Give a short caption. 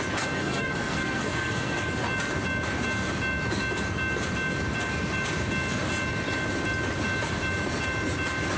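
Freight train's covered hoppers and tank cars rolling past at close range: a loud, steady rumble and clatter of steel wheels on the rails, with a few steady high-pitched tones ringing over it.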